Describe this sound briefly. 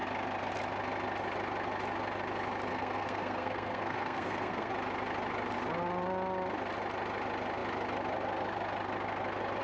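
Farm tractor engine running steadily.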